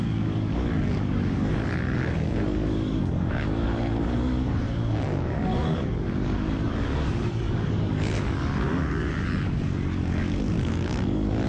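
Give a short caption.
Pit bike's small single-cylinder four-stroke engine at race pace, its pitch sweeping up and dropping back again and again with the throttle and gear changes.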